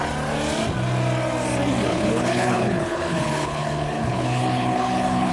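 Modified pulling tractor's engines revving up hard as it launches and pulls the weight sled down the track, then running flat out at high revs.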